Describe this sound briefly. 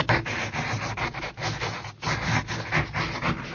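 Graphite pencil scratching and rubbing on paper in quick shading strokes.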